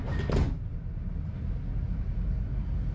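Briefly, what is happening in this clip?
Moscow metro train at a station.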